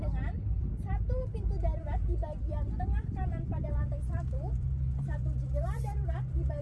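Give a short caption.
Indistinct voices talking over the steady low drone of a Volvo B11R double-decker coach on the move, heard from inside the cabin.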